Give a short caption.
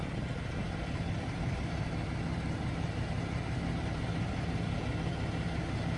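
A 2012 Peterbilt truck's diesel engine idling steadily after being started by remote start.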